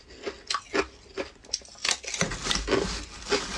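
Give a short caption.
Hard ice being bitten and chewed close to the microphone.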